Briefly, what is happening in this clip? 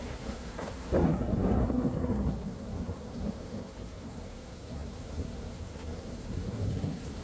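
Steady rain falling.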